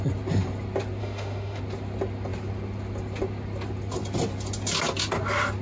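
Small clicks and scrapes of a screwdriver and hands working loose the screws and brackets of an aluminum shower-curtain track overhead, with a louder clatter of the hardware about five seconds in. A steady low hum runs underneath.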